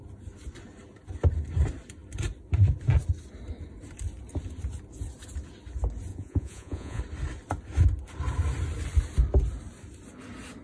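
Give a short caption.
Gloved hands handling and fitting electric-motor parts: rustling, scraping and scattered knocks of the metal stator housing against the motor body and the bench.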